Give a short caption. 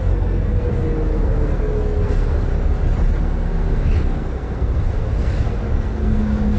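A 1995 New Flyer D40LF diesel transit bus under way, heard from inside: the Detroit Diesel Series 50 engine running with steady road and tyre noise.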